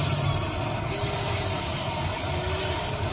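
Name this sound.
RC excavator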